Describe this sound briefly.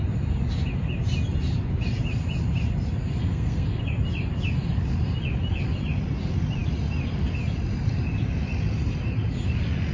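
Outdoor ambience: a steady low rumble with small birds chirping in short, quickly repeated trills through most of the stretch, and a few faint clicks.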